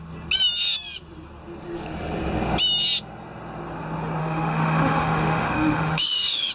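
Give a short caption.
Blue jay calling.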